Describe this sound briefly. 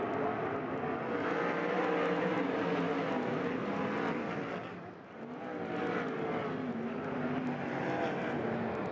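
A field of dirt-track sprint cars racing, their engines at full throttle and rising and falling in pitch as they work around the oval.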